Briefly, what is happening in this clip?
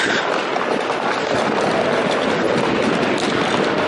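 Hard wheels of a rolling suitcase rattling continuously over stone paving tiles as it is pulled along at walking pace.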